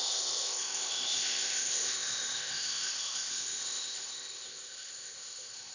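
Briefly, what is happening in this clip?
Syma X8W quadcopter's motors and propellers whining.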